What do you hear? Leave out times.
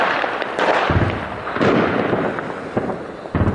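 Heavy gunfire and explosions from an armed clash: about a dozen loud, sudden reports at irregular intervals, each trailing off in a long echo.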